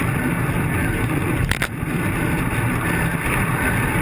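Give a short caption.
Steady rumble of road noise and wind on a handlebar-mounted camera while cycling.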